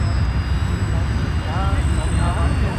Tempelhofer Feld, Berlin, Deutschland - model planes practicing
enthusiasts with different kinds of model planes practicing at the Tempelhof air field.
(SD702, Audio Technica BP4025)